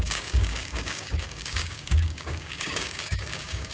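Crinkly snack packaging being pulled open by hand to get at a small wrapped cake, an irregular run of crackles and rustles.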